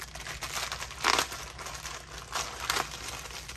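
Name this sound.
plastic wrapping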